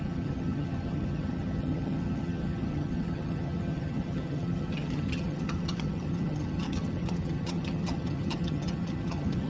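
Ratchet clicks from a Lang brake caliper piston compressor being cranked to press a bushing into an alternator bracket, in short runs from about halfway through. Under them, a steady engine-like drone runs throughout and is the loudest sound.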